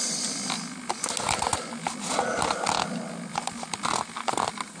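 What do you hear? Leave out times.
Scattered light clicks and taps of small objects being handled, over a faint steady low hum.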